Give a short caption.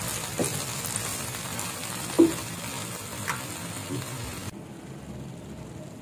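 Garlic cloves in oil and chilli sauce sizzling in a frying pan on a just-switched-off stove, stirred with a wooden spatula that scrapes and taps the pan now and then.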